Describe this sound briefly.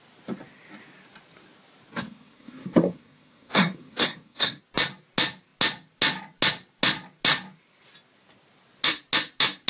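Hand hammer striking steel rivets, peening them over to rivet horn blocks onto mild-steel locomotive frame plates: a few light taps.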